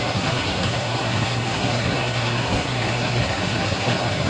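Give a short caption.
Electric blender running, grinding onion, garlic, bird's-eye chillies, dried shrimp and grated coconut with a little water into a spice paste.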